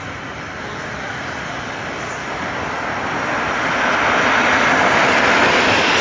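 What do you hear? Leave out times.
A vehicle passing out of view.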